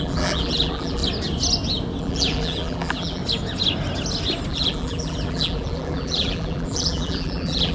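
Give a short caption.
Small birds chirping rapidly and continuously in short, high, falling chirps, over a steady low background rumble.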